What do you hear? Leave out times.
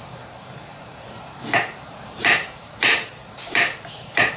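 Kitchen knife slicing bamboo shoots into rounds on a thick wooden chopping block.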